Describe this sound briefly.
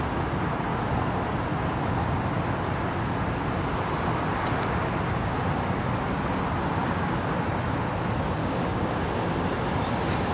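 Road traffic.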